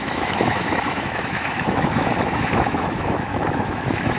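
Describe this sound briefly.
Wind buffeting the microphone of a camera on a moving mountain bike, mixed with the tyres rolling over a dirt road.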